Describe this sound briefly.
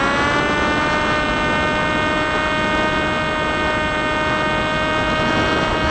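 The Popwing's electric propeller motor whines over wind rushing past the onboard microphone.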